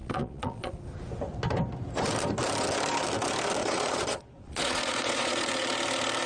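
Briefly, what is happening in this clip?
Cordless impact wrench running on 5/8-inch bolts, snugging them down while the nuts are held with a wrench.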